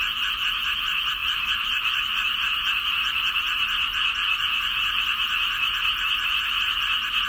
Soundscapes > Nature
Frogs by night in summer. Ansan-si, South Korea. Recorded with an Iphone 6s
croaking, frog, pond